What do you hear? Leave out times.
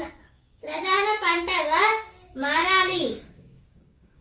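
A boy's voice reading a newspaper aloud in Telugu, in short phrases separated by brief pauses.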